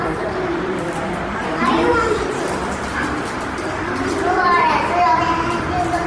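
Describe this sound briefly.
Young children talking indistinctly, several small voices overlapping.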